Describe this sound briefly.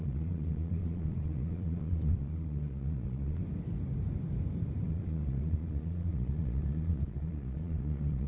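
Airbus A320 cabin noise heard from a window seat on approach: a steady low rumble of the engines and the airflow past the fuselage.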